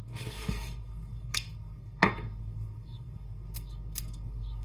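A glass perfume bottle being slid out of a thin cardboard box and handled: a brief cardboard rustle, then a few small clicks and taps of glass and plastic cap against card.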